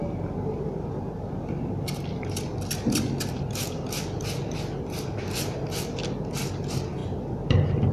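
Plastic trigger spray bottle pumped rapidly, about twenty short spritzes of water at about four a second, starting about one and a half seconds in. A single thump follows near the end.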